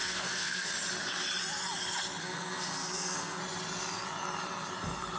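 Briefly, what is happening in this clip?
Dental suction tube hissing steadily during implant surgery.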